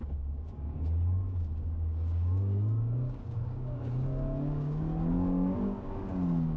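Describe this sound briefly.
Mazda MX-5's four-cylinder engine heard from inside the cabin, driven hard round a cone course.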